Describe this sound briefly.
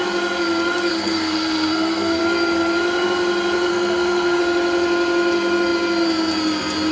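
Electric meat grinder running steadily, mincing meat through its coarse plate.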